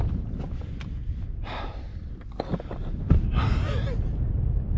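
Heavy gasping breaths of a hiker out of breath after a steep climb, two long breaths about two and four seconds in, over wind rumbling on the microphone. A short thump comes about three seconds in.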